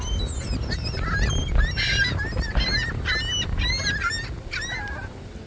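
A flock of gulls calling, many short rising-and-falling cries overlapping one another, thinning out and stopping about four and a half seconds in, over a low rumble.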